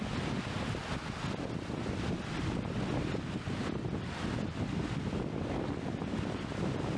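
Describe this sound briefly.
Wind buffeting the microphone over small waves washing onto the shore: a steady rushing that swells in gusts.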